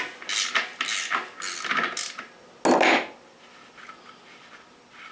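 A wrench working the brass drain fitting out of the bottom of a steel air compressor tank: a series of short metallic scraping strokes, then one loud clunk about three seconds in.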